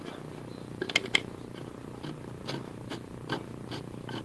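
Light metallic clicks and taps from a steel gear being pried and worked on its shaft in a quick-change lathe gearbox: a quick cluster of three about a second in, then single clicks every half second or so. The gear is binding on a damaged shaft and won't slide.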